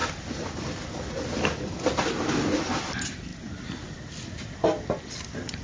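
A few soft clicks and taps of fingers and rice against a steel plate as rice and curry are mixed and eaten by hand, over a quiet room.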